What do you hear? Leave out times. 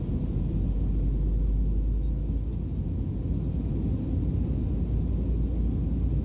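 Airliner cabin noise in flight.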